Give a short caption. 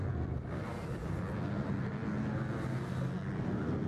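Motocross bikes running hard on the track, their engines rising and falling in pitch as the riders work the throttle through the jumps.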